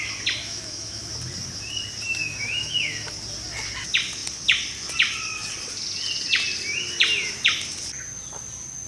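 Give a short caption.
Forest ambience: birds repeating short chirping phrases over a steady high-pitched insect drone.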